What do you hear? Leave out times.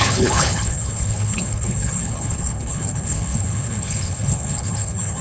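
Water splashing and lapping as a macaque swims with her baby on her back, over a steady low rumble.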